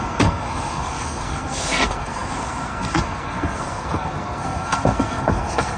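Hard knocks and clunks of interior panels and padded bed boards being handled and set down inside a Volkswagen camper bus, the sharpest about two and a half seconds in, with a brief sliding swish just before, over steady background noise.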